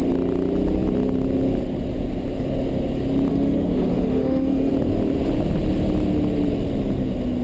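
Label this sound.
car engine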